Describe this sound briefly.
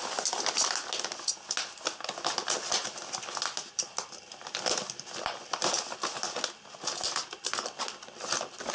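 Plastic courier mailer crinkling and crackling as it is handled and slit open with a utility knife, with many short sharp crackles.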